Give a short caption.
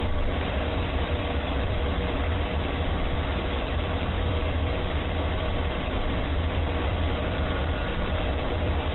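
Steady room tone of a surveillance-camera recording: even hiss over a low hum, with a few faint steady tones and small irregular rises in level.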